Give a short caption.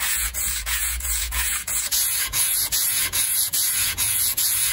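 A thin aluminium dog tag rubbed back and forth by hand on sandpaper, giving a gritty hiss.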